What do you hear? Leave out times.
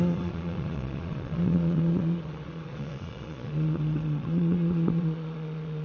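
2021 BMW S 1000 R's inline-four engine through its stock exhaust, heard from the rider at commuting speed.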